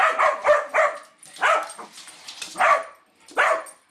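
A mixed-breed dog barking at a rolling toy doll: a quick run of about four barks, then three more spaced about a second apart.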